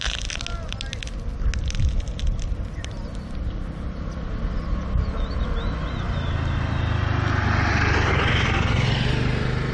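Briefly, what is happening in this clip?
A motor vehicle's engine passing by.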